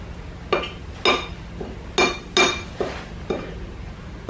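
Metal spoon clinking against a ceramic plate while stirring dry seasoning: about seven sharp clinks at irregular intervals.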